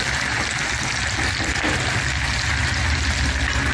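Oil sizzling steadily as battered vegetable pieces shallow-fry in a non-stick wok, with a few light clicks from a wooden spatula stirring them.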